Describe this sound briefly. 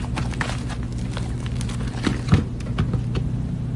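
Hands squeezing, pressing and folding a thick pink fluffy slime, giving faint, irregular sticky crackles and small pops.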